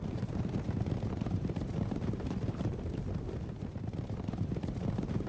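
Stampede of a large herd of running horses: many feet pounding dirt at once, merging into a loud, steady rumble.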